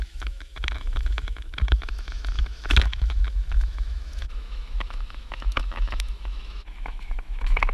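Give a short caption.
Downhill mountain bike descending a rough dirt and gravel trail: heavy wind rumble on the camera microphone, tyres crunching over the loose surface, and the bike rattling and knocking over rocks and bumps throughout.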